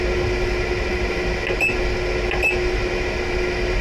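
Steady electrical hum, with two pairs of short clicking beeps a little under two seconds in and again about a second later, as the zinc plating power supply's current is stepped down.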